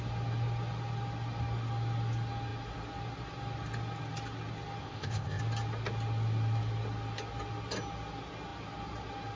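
Scattered light clicks and taps as a PC expansion-slot adapter bracket is handled and fitted into the back of a computer case, over a steady low hum.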